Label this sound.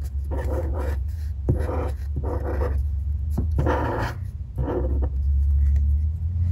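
marker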